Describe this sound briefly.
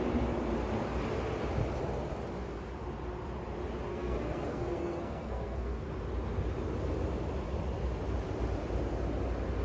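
Steady traffic noise of cars and lorries on a motorway.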